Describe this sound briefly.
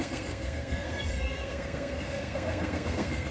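A CSX freight train rolling past, a steady loud rumble of wheels on rail with scattered clicks and a steady whining tone over it, unchanged throughout.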